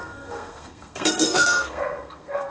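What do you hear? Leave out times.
Socket ratchet clicking and clanking while it works the loosened flywheel nut off a Kawasaki KF100 engine.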